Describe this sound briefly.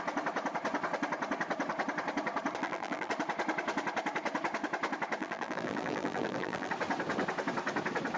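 Three-cylinder Callesen 427 CO boat engine running steadily, its sound changing abruptly several times.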